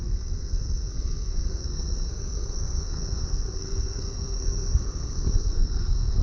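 Night insects, likely crickets, chirring in one steady high-pitched drone that does not let up, over a low rumble.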